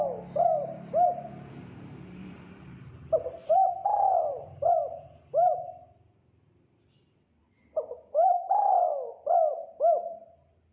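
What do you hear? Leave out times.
Spotted dove cooing.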